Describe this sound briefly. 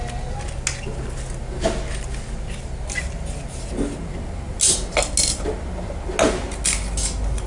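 Metal RC excavator track undercarriage being handled and shifted on cardboard: scattered sharp metal clicks and clinks.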